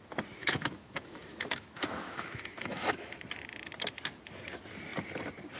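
Irregular clicks, taps and rustling rattles from hands handling a seat belt buckle's cable and wiring against the plastic and metal of a car seat frame, some strikes sharp and close.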